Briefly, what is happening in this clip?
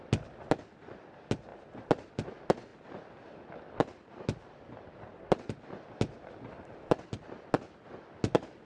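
Lesli 'Böse Buben' firework battery (cake) firing shot after shot.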